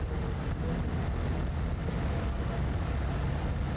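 Steady low rumble of motor vehicle engines and street traffic.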